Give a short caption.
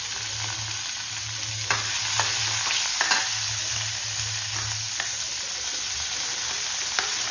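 Metal spatula stirring and scraping food in a steel wok, with scattered clicks and knocks.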